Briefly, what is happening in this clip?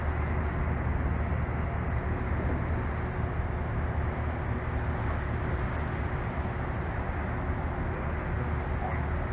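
Steady hum of an idling patrol car, unchanging throughout.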